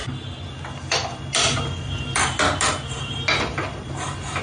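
A metal kadai (wok) being handled on a gas stove's pan support: a series of sharp clanks and taps, the loudest about one and a half seconds in, over a low steady hum.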